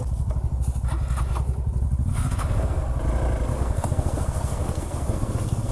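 Motorcycle engine running steadily at low speed over rough ground, its exhaust pulsing evenly.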